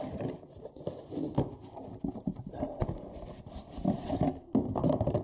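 Unpacking a steel brake disc from its cardboard box: cardboard and packaging rustling and scraping, with a few sharp knocks, the loudest near the end.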